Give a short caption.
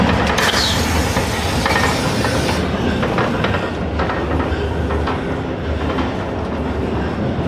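Ganz-MÁVAG diesel multiple unit running, heard from inside the carriage.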